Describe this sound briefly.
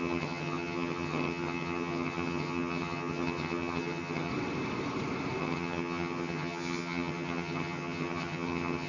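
PE tube laminating (covering) machine line running steadily, with water spraying in its cooling trough: an even hiss with two constant high-pitched whines.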